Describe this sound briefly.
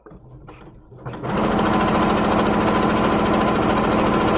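Electric domestic sewing machine stitching in runs.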